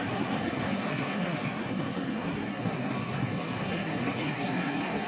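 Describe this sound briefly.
Railway passenger coaches rolling past, their wheels clattering steadily over rail joints and pointwork.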